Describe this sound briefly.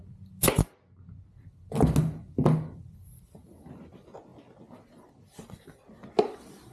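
Staple gun firing staples through a vinyl seat cover into a jet ski seat base.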